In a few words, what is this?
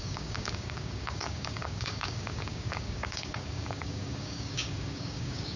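plastic cup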